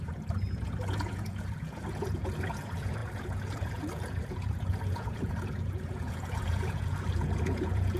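Water trickling and splashing along the hull of a small boat moving at about 6 km/h under an electric trolling motor on its top speed setting, with a low steady hum beneath.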